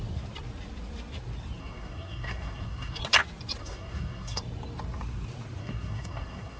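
Hand tools clicking lightly against metal while a socket on an extension is fitted to the bolts of a drive-belt tensioner, with one sharper metallic clink about three seconds in. A low steady hum runs underneath.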